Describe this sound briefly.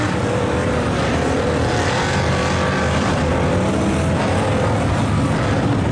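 Chevy mud truck engines revving hard as the trucks churn through deep mud, the pitch rising and falling constantly with the throttle.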